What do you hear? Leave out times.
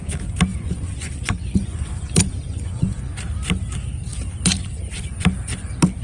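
Knife chopping on a cutting board.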